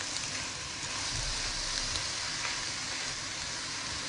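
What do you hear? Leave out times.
Chopped fresh spinach sizzling in a hot frying pan as it is tipped in and stirred with a spatula.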